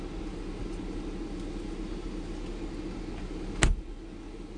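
Steady low hum inside the cabin of a stationary car, its engine idling. A single sharp knock comes about four seconds in, after which the hum is a little quieter.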